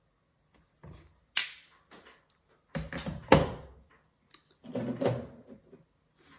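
Knocks, clunks and rustling of salt and pepper shakers being handled and set down while the next ones are taken out of a box, in a few separate clusters, the loudest knock about three seconds in.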